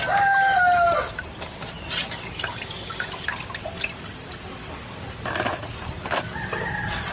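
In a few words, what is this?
rooster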